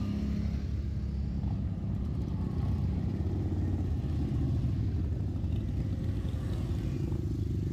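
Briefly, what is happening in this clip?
A line of motorcycles riding past one after another, their engines running loudly without a break. The pitch rises and falls as bikes accelerate through.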